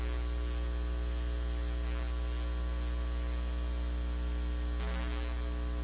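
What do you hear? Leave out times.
Steady electrical mains hum on the audio line.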